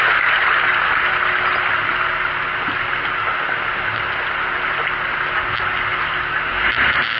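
4x4 crawling slowly over a rocky trail: a steady rush of engine and tyre noise with a faint low hum, a single sharp knock about five and a half seconds in, and a louder surge of noise near the end.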